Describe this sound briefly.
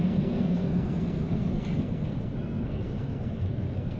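Older high-floor tram heard from inside the passenger saloon while running along the track: a steady rumble of motors and wheels on rails.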